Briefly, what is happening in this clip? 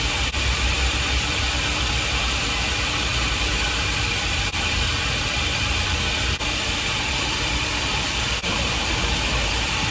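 Car-wash air blower nozzle hissing in several sharp blasts over the floor carpet.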